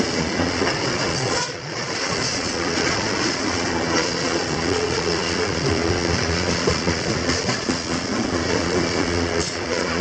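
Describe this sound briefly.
Loaded coal hopper cars of a CSX freight train rolling past close by: a loud, steady rumble and clatter of steel wheels on the rails, with a thin, steady wheel squeal running through it.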